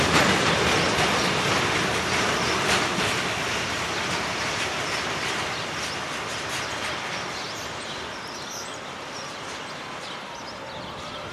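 Container freight train's wagons running past with repeated wheel clicks over the rail joints. The sound fades steadily as the last wagons pass and the train moves away.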